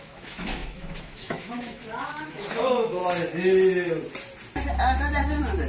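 Several people talking casually at a distance, with one voice calling a woman's name, Fernanda, near the end. A low steady hum comes in about four and a half seconds in.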